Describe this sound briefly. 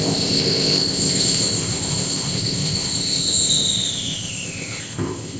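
Kitchen towel paper rewinding and embossing machine running.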